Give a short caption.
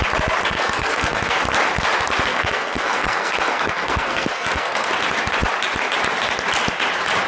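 Audience applauding.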